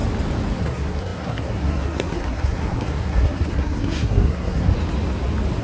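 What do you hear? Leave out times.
Steady rain falling on a wet city street, an even hiss.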